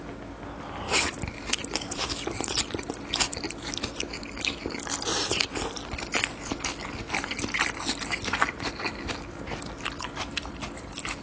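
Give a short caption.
Close-miked chewing and biting of raw salmon sashimi with sliced raw onion and salmon nigiri: a dense run of wet clicks and crisp crunches, with a few louder bites.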